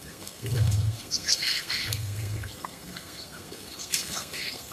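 Bush ambience of birds chirping and calling, with two short low rumbles about one and two seconds in.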